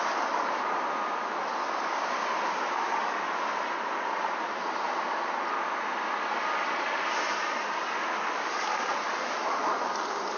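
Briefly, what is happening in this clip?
Steady city street traffic noise.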